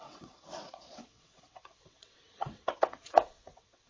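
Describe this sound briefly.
Clear plastic accessory boxes being lifted out of a foam-lined case drawer and handled.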